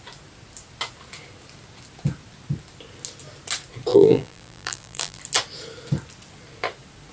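Fingers picking at the plastic wrapping on a CD case: scattered small clicks and crinkles, with one short louder sound about three and a half seconds in.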